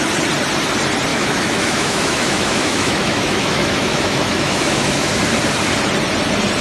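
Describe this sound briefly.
French fries processing line machinery running, with blower fans, vibrating conveyors and belts: a loud, steady rushing noise that holds even throughout.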